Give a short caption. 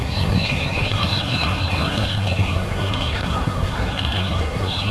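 Many birds chirping and calling at once, a continuous chorus of short, overlapping chirps and whistled notes, over a low steady rumble.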